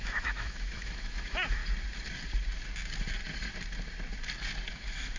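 Dog sled running over packed snow, a steady muffled rumble and rattle as heard through a GoPro's waterproof case, with one short rising squeal about a second in.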